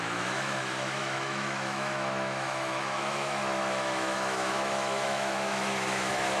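Mini modified pulling tractor's racing engine running flat out under load as it drags a weight-transfer sled down the track, a steady high-revving howl that gets slightly louder toward the end.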